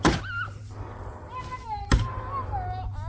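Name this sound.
axe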